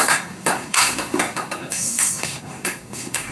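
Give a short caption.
Table tennis rally.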